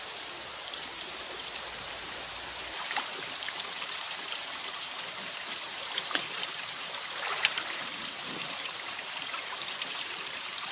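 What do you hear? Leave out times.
A shallow, rocky forest stream running steadily, with irregular splashing and sloshing as someone wades through it in boots.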